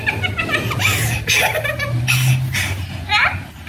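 High-pitched women's voices in short bursts of talk and giggling, with breathy laughter in the middle.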